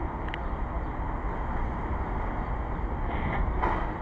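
A car moving slowly at low speed, a steady low rumble, with a faint click about half a second in and another near the end.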